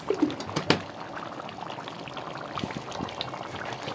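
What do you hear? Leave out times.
Chicken curry gravy boiling in an aluminium kadai: steady bubbling and popping.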